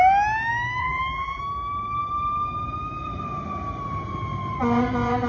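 Fire engine siren winding up from low to a high wail over about two seconds, then holding steady. About four and a half seconds in, a steady, deeper horn sound with several tones at once cuts in.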